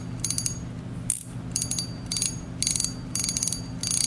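Drag of an X3 size-1000 spinning reel clicking as the spool is turned against it, in short rattling bursts about twice a second.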